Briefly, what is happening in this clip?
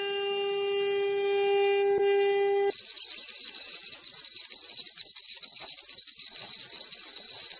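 An eight-spindle 4-axis rotary CNC router running its spindles and cutting, a steady, loud machine whine.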